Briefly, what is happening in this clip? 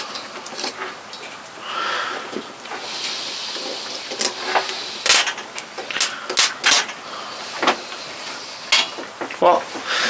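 A starter relay (solenoid) is energized by touching a battery-charger clamp to its terminals. It gives faint scattered ticks.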